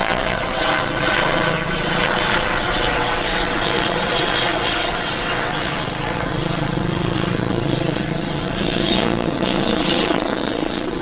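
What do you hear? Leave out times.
Eurocopter EC135 T3 (Airbus H135) helicopter lifting off at high power: twin turboshaft turbines with a steady high whine over the main rotor and Fenestron tail-rotor noise.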